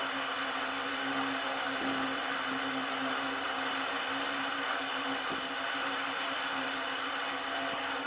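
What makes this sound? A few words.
machine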